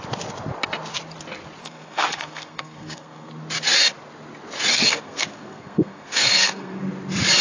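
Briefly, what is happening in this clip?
Steel-rod fire-bowl frame handled on pavement.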